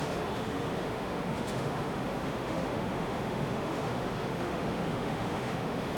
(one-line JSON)
{"title": "Lithuania, Anyksciai, under the bridge", "date": "2012-11-10 22:45:00", "description": "night sounds of the flooded river after autumn's rain and a dam in the distance..recorded while waiting for Nurse With Wound live...", "latitude": "55.53", "longitude": "25.10", "altitude": "71", "timezone": "Europe/Vilnius"}